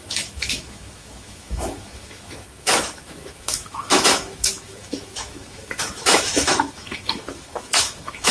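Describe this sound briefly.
A person chewing a mouthful of toasted sandwich with lettuce: irregular crisp crunches and wet mouth smacks.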